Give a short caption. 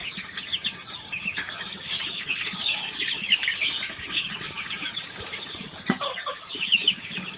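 A large flock of 12-day-old Muscovy ducklings peeping nonstop, many high calls overlapping into a continuous chorus.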